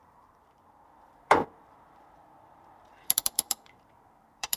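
Socket ratchet on the top swivel pin bolts of a Land Rover Series 2 front axle swivel housing: one sharp knock about one and a half seconds in, then two short runs of quick ratchet clicks, about five and then about four.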